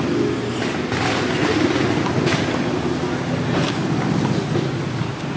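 Steady low rumble of urban traffic, with a few faint knocks.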